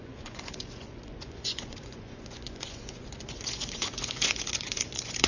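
Plastic wrapper of a Topps Chrome card pack crinkling and tearing as it is opened by hand. The crackling grows denser and louder toward the end.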